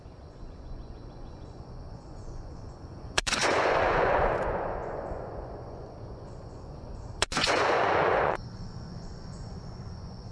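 Two shots from a Browning Maxus II 12-gauge semi-automatic shotgun firing 2¾-inch Winchester Super X #4 loads, about four seconds apart. Each is a sharp crack followed by about a second of loud echo.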